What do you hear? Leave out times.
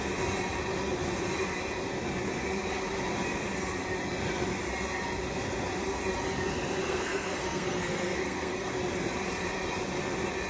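Freight train tank cars rolling past: a steady, continuous rumble of steel wheels on the rails.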